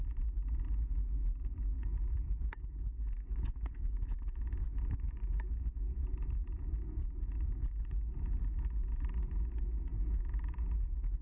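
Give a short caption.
Wind buffeting the microphone and the rumble of mountain bike tyres rolling fast over a dirt singletrack, with frequent knocks and rattles as the bike goes over rough ground.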